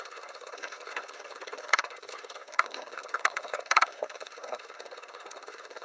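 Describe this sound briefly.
Footsteps and carried gear on a portage trail, heard as a dense run of rapid clicks, knocks and rattles.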